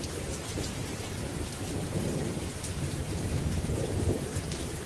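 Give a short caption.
Steady rain falling.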